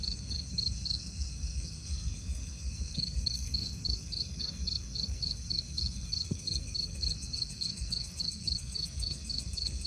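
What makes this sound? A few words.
cricket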